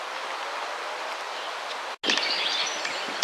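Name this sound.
bird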